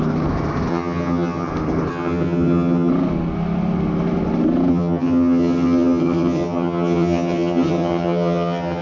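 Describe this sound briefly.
Honda CR250R two-stroke single-cylinder dirt bike engine running under the rider, heard from on board.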